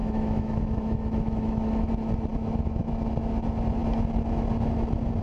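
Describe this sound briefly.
Kawasaki ZZR600's inline-four engine pulling hard at high revs at full throttle, under heavy wind rush. Its pitch holds steady.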